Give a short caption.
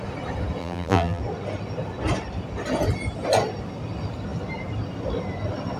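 Passenger train running, heard from an open coach window.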